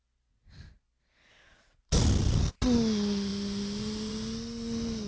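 Vehicle engine sound for the toy vehicles driving off: a loud burst about one and a half seconds in, then a steady droning engine note that drops slightly in pitch and fades away.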